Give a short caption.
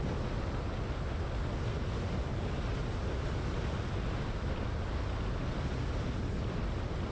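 Steady rush of wind and road noise from a car driving at speed, with a low rumble of wind buffeting the microphone.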